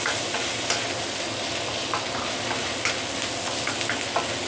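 Roast pork and Chinese leeks sizzling in a nonstick wok as they are stir-fried: a steady frying hiss, with a wooden spatula scraping and knocking against the pan in scattered, irregular clicks.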